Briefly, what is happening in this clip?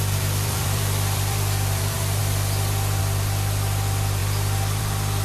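Ford Focus MK1's 1.6 Zetec four-cylinder engine idling steadily, heard from the driver's seat area: a constant low hum with an even hiss over it.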